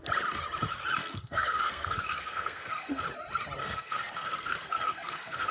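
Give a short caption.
Fishing reel being cranked steadily, giving a continuous high whine while a fish is brought in on a bent rod.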